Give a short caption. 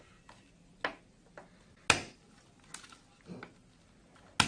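Hands handling a plastic fibre-optic splitter tray and its coiled fibre.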